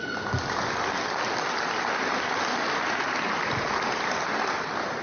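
Audience applauding: steady clapping that starts just after the start and dies away near the end.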